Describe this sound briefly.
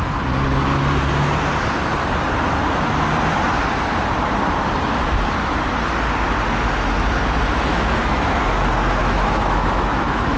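City street ambience: steady noise of road traffic.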